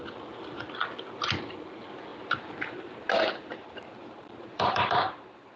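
Whiteboard marker being handled: scattered small clicks and knocks, a short scraping rustle about three seconds in, and three sharp clicks in quick succession near the end.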